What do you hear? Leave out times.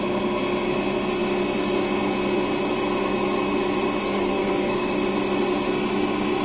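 Hercus PC200 CNC lathe with its spindle running at about 2000 RPM, a steady machine whine.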